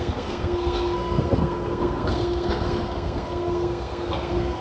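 Restored PCC streetcar rolling away along the tracks: a low rumble with a few faint clicks, over a steady hum.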